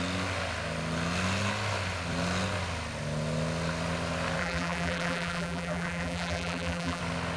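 Viking 130 hp aircraft engine, a Honda-based four-cylinder, running and driving the pusher propeller of a Dominator gyroplane as it taxis. The engine pitch rises at the start, wavers up and down over the first few seconds, then holds steady.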